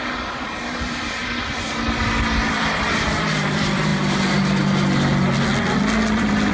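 Engine and propeller of a 2.7 m Pilot RC 330 aerobatic model airplane running as it flies past overhead, growing louder to a peak about four and a half to five and a half seconds in. The engine note steps up sharply in pitch about five and a half seconds in.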